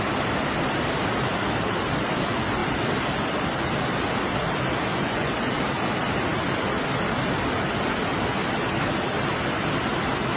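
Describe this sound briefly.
Steady rushing of a flooded river in spate, with water pouring over a riverside wall.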